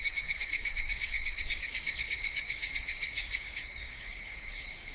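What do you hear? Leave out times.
A steady, high-pitched, finely pulsing chirr like crickets or other insects.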